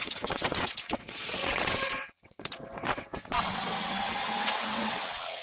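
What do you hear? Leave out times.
Rapid metallic clicking and scraping at the truck's wheel hub.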